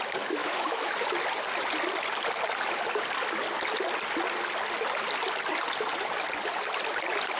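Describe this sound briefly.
Shallow stream running over rocks: a steady rushing and babbling of water.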